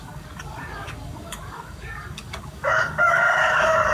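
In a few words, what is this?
rooster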